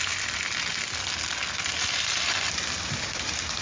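Butter-coated French toast sticks frying on a flat-top griddle: a steady sizzle flecked with small crackling pops.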